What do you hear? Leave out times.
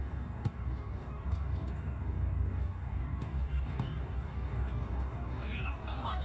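Footballs being kicked on an artificial-turf pitch: several sharp knocks.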